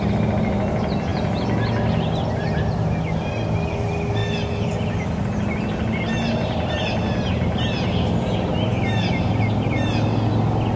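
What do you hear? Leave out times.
Wild turkey gobbling, with many songbirds chirping around it over a steady low background hum.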